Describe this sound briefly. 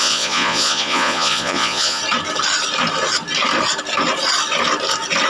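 Flat metal spatula scraping and clinking against a steel kadai as a thin, milky almond halwa mixture is stirred, in quick irregular strokes.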